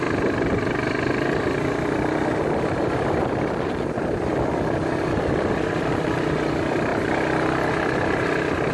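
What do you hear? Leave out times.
Quad bike engine running steadily under load as it climbs a gravel track, heard from the rider's seat.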